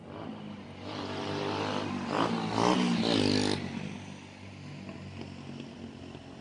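A motor vehicle driving past close by, its engine rising in pitch as it speeds up. It is loudest about two and a half seconds in and fades out within a second. A steady low hum runs beneath it.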